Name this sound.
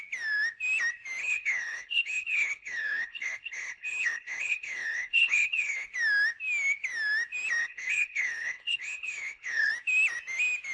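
whistle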